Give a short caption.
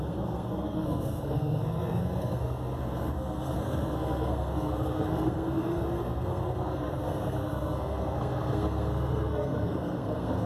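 A single-deck bus's diesel engine and drivetrain heard from inside the passenger saloon while the bus is driving. The engine note rises several times as the bus accelerates, over steady road noise.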